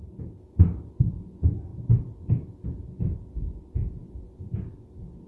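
A run of about ten heavy thuds, two or three a second, coming down through the ceiling from the unit upstairs. The first thud is the loudest. The thuds stop about five seconds in.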